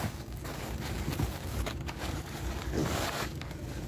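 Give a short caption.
Cardboard box and paper packaging being handled, rustled and crinkled while a bike helmet is unboxed, with many short crackles and scrapes. A steady low hum runs underneath.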